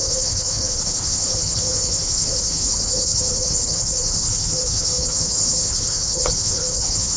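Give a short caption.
Cicadas buzzing in chorus.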